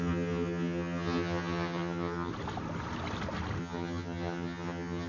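Steady rush of sea surf against rocks, with wind.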